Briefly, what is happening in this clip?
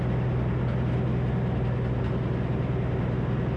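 Old Frick circular sawmill running: a steady, unbroken mechanical drone from its power unit and spinning blade, with an even hum and no change in pitch or load.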